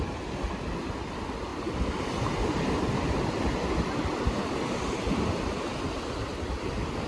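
Atlantic Ocean surf washing onto a beach: a steady rushing of breaking waves that swells a little towards the middle. Just before the end it cuts abruptly to a louder, low rumbling.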